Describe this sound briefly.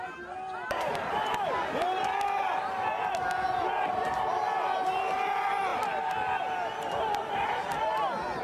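A crowd of rioters shouting and yelling in a close-quarters clash with police, with scattered sharp knocks and bangs.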